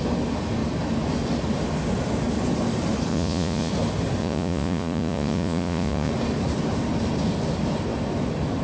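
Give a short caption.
Indian Railways express train of LHB coaches passing close at speed: a steady rumble and rattle of wheels on rail.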